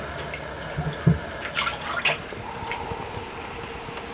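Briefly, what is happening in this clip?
Water dripping and splashing in a wood-fired iron Goemon bath as the bather moves.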